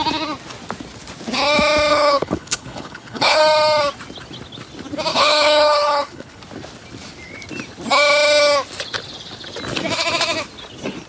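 Zwartbles lambs bleating: six quavering calls, each under a second long and roughly two seconds apart, the middle four the loudest, as hungry lambs crowd for bottled milk.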